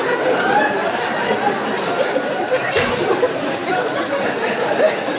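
Several voices talking at once, indistinct and overlapping.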